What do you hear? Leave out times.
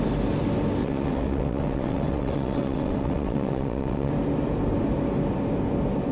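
Freight train of sliding-wall box wagons rolling slowly through station points and curves, with a steady rumble.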